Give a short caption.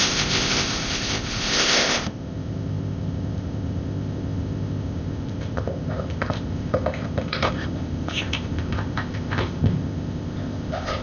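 A Danish dough whisk scraping and stirring sourdough batter in a ceramic mixing bowl.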